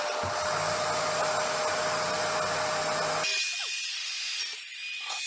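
Angle grinder spinning up to speed and cutting the steel tubing of a mini bike frame, a loud rushing noise over a steady whine. A little under three and a half seconds in it changes abruptly to a quieter sound with a higher steady whine.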